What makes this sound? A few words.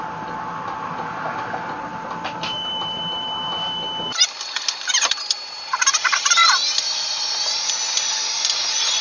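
tram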